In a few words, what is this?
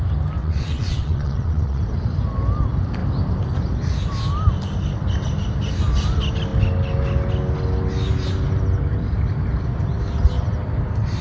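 birds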